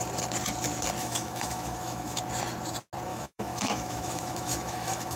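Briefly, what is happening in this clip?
A stack of hockey trading cards being sorted by hand.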